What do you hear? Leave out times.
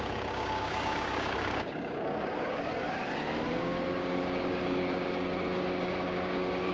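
John Deere tractor engine running under load as it pulls a hay mower through thick, heavy hay.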